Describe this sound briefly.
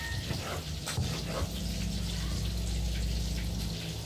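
Large kitchen knife chopping on a wooden chopping board.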